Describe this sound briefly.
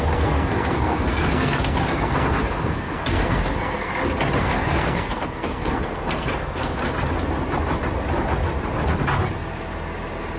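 Battle LET2 garbage truck with a McNeilus ZR automated side-loader body, working loudly with a heavy running rumble and repeated sharp knocks and clatter.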